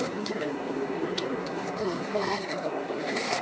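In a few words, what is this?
glue bottle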